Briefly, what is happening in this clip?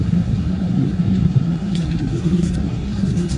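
Steady low rumble of distant road traffic, swelling and easing, with a few faint clicks over it.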